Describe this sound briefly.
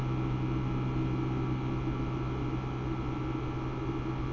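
Boeing 757-200 engines and airflow heard inside the passenger cabin during the climb after takeoff: a steady drone with a strong low hum and an even rush of noise.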